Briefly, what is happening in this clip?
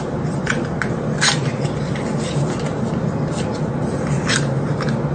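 Small cardboard box of BD Micro-Fine pen needles being opened by hand: a scattering of sharp paper and cardboard clicks and crackles as the flap is pulled open.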